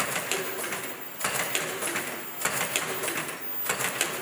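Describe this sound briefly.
Fully automatic flat face mask production machine running.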